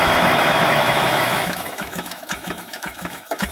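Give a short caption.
Single-cylinder stationary diesel engine running and driving a flat belt to a homemade well-digging winch.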